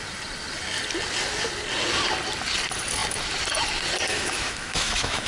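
A spinning rod and reel being handled: irregular small clicks and rustles as the rod is lifted from the grass and the reel is wound in.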